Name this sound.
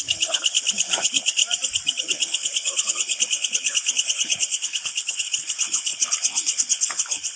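insects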